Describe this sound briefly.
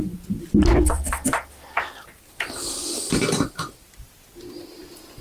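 Handling noises at a soldering bench: a microphone cable and soldering tools are knocked and rustled.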